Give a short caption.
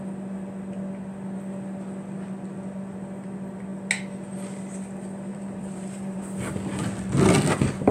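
A steady low electrical hum with a few light clicks as the electrode is handled in its holder.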